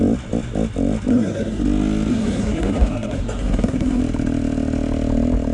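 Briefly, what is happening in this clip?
KTM enduro motorcycle ridden along a trail, its engine note rising and falling with the throttle.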